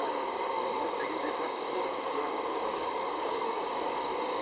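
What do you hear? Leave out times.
Small model jet turbine engine running steadily on the ground.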